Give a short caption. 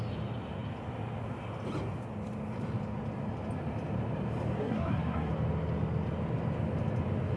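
HGV lorry's diesel engine and tyre noise heard from inside the cab, a steady low drone while driving in slow motorway traffic.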